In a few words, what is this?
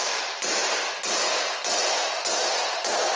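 hammer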